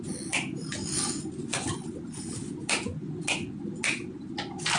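About five short, sharp clicks at uneven intervals over a low, steady background noise.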